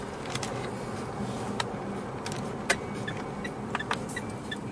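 Pickup truck heard from inside the cab, its engine idling steadily, with a few scattered clicks. From about three seconds in, a regular series of short high ticks starts, about two and a half a second.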